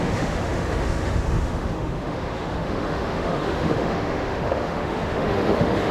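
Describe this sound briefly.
Heavy sea waves surging and breaking against shoreline rocks, with wind buffeting the microphone in a steady low rumble.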